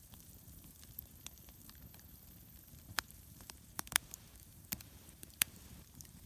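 Wood campfire crackling: irregular sharp pops and snaps over a low, steady rustle of the flames, with the loudest pops about four and five and a half seconds in.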